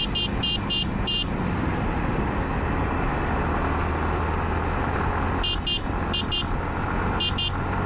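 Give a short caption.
Yamaha MT-15's 155 cc single-cylinder engine running on the move, its pitch rising and falling as the throttle and gears change. Short high horn beeps sound now and then.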